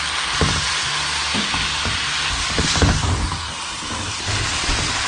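Egg noodles and vegetables sizzling in a frying pan as they are stir-fried in soy sauce, with a steady hiss throughout. Spatula and wooden spoon knock against the pan several times as the noodles are tossed.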